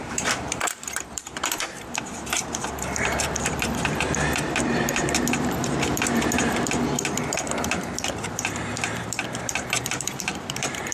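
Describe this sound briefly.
Socket wrench ratcheting in long runs of quick clicks as a spark plug is unscrewed from the motorcycle's cylinder head.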